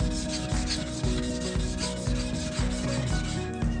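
Deba knife blade being stroked back and forth on a wet 1000-grit Chosera whetstone, a rhythmic gritty rasping at about two strokes a second. This is the 1000-grit sharpening stage of a deba resharpening.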